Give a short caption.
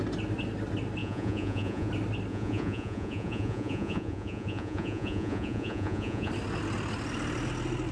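Diesel engines of a JCB backhoe loader and a mobile crane running steadily.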